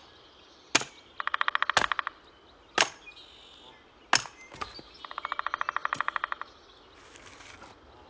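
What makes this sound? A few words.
hatchet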